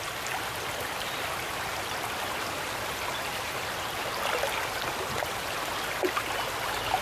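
Shallow river water running over a gravel bed: a steady rushing, with small watery plinks and gurgles scattered through it from about four and a half seconds in.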